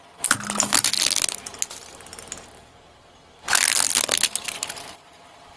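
A car tyre rolling over shiny red Christmas baubles and crushing them: two bursts of sharp cracking and crunching, about half a second in and again about three and a half seconds in, as the thin shells shatter.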